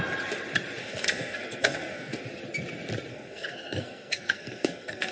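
Badminton rally: several sharp clicks of rackets striking the shuttlecock, with brief squeaks of court shoes on the mat.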